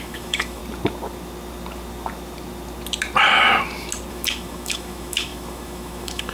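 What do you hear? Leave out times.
A man swallowing water from a can, with small wet mouth clicks.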